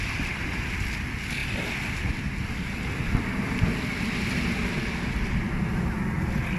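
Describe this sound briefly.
Small waves washing up onto a sandy beach and drawing back.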